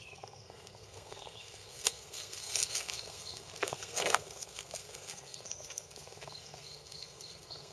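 Scuffing and rustling on garden soil, bark mulch and dead leaves, with a few sharp crunches between about one and a half and four seconds in.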